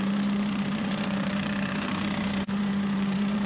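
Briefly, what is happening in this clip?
John Deere 2038R compact tractor's three-cylinder diesel running steadily under load, driving a PTO rotary cutter (brush hog) that shreds dry corn stalks. The running is loud and even, with a constant low hum.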